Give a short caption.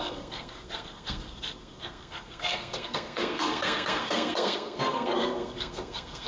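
Hard panting in breathy bursts, over a rapid run of thumps and clicks from running footsteps and the phone being jostled.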